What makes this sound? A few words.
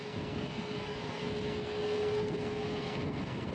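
jet engine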